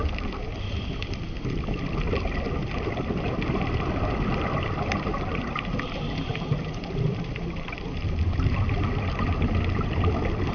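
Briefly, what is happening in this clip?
Underwater sound on a coral reef picked up by a diver's camera: a steady watery wash scattered with sharp clicks.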